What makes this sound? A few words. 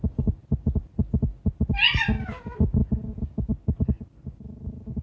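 cat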